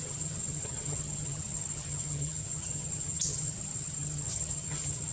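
Insects droning: one steady, unbroken high-pitched tone over a low rumble, with a few faint clicks about three and a half and four and a half seconds in.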